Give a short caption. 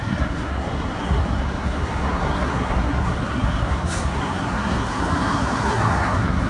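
Several BNSF diesel-electric freight locomotives passing below, a steady deep engine rumble with a thin high whine held above it.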